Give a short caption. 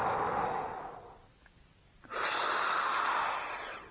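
A man breathing slowly and deeply while holding a stretch.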